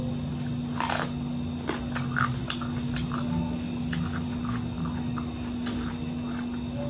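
Close-miked eating sounds: chewing and wet mouth clicks and smacks as fish curry and rice are eaten by hand, with a louder crackle about a second in. A steady low hum runs underneath.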